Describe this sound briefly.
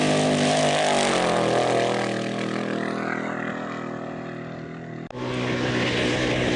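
Trophy trucks racing past at full speed off-road, engines running hard. The engine note drops in pitch as each truck goes by, over a loud hiss. There are four passes, each starting abruptly.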